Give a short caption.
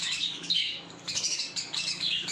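A flock of budgerigars chattering and chirping together in a dense, continuous warble that swells and fades, with scattered short clicks through it.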